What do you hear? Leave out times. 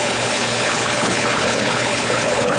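Hot pasta water pouring out of a tilted pot into a colander in a stainless steel sink, splashing as the spaghetti is drained.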